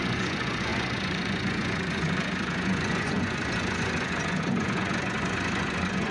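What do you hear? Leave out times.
A farm tractor's diesel engine running steadily at close range as the tractor pushes a loaded trolley up onto a low-bed trailer.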